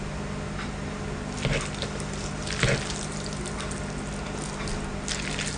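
A fork lifting and twirling sauce-coated instant noodles, giving short wet squishes about one and a half and two and a half seconds in, over a steady low hum.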